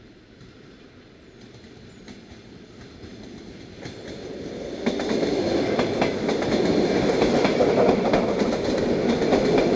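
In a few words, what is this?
electric train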